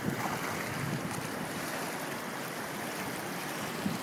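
Turbulent white water rushing and churning steadily through a concrete slalom canoe channel, with wind buffeting the microphone.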